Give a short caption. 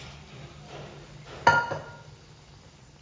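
Cookware clinking.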